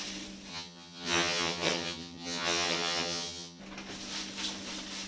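Thin plastic bags rustling and crinkling as dry pasta is handled and sorted into them, loudest for a second or two near the middle. A faint steady hum runs underneath.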